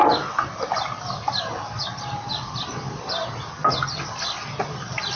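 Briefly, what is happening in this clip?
Small birds chirping over and over in short falling calls.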